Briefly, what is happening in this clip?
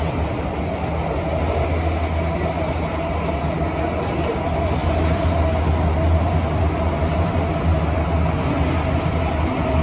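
Kawasaki & CRRC Sifang CT251 metro train heard from inside the passenger car while running between stations: a steady rumble of wheels and running gear with a continuous hum.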